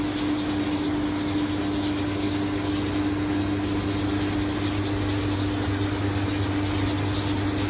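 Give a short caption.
SnPC BMM 300 mobile brick-making machine running, a loud, steady engine hum that does not change in pitch.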